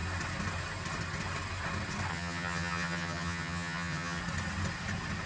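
Wood lathe running steadily with a low, even hum while the small turned vase spins on it.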